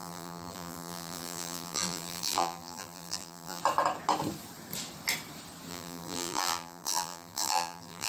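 Metal soup ladle scraping and clinking against a ceramic bowl while scooping fruit salad, a string of sharp clinks starting about one and a half seconds in.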